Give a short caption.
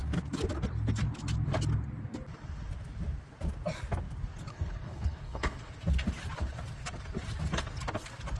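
Knocks and clatter of a folded fat-tyre Aventon Sinch e-bike being heaved up and set down in a pickup truck bed.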